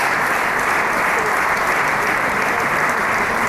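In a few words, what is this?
audience applause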